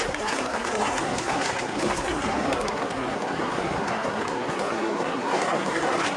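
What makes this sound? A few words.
river rapids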